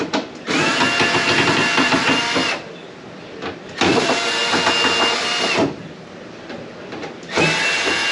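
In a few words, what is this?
cordless drill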